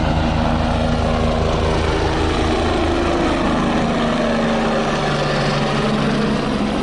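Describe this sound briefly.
Helicopter flying past.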